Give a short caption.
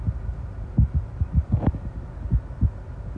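Inside a car cabin: raindrops tapping irregularly on the roof and windshield over a low rumble of gusty wind buffeting the car.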